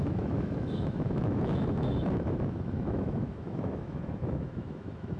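Loud wind buffeting the microphone while riding on a motorbike, with road noise underneath.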